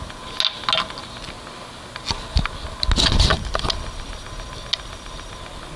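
Sharp plastic clicks and knocks from handling a dry erase marker: the cap being pulled off and set on the whiteboard's tray, with a short burst of handling noise about three seconds in.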